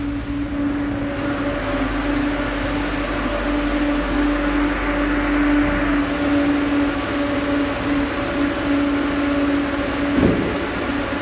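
Steady mechanical hum with a constant droning tone, and a single knock near the end.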